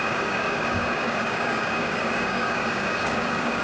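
Metal lathe running steadily with its chuck spinning, a steady hum with a high whine over it.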